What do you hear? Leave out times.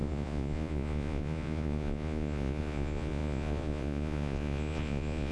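Steady wind rush and engine drone of a motorcycle riding at highway speed, with a faint high whine that comes and goes.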